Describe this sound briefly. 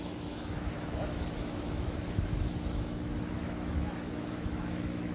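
Steady engine drone, a hum of several held tones, with wind buffeting the microphone in gusts.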